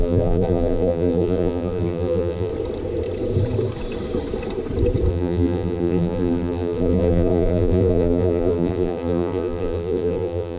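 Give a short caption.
Scuba diver's breathing heard underwater.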